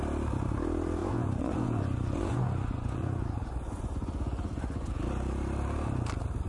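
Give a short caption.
KTM 450 single-cylinder four-stroke dirt bike engine being ridden, its revs rising and falling over and over as the throttle is worked, with a few sharp knocks along the way.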